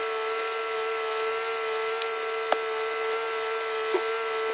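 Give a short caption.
Power saw cutting a tree trunk, running at a steady high-pitched whine with a few scattered clicks and snaps.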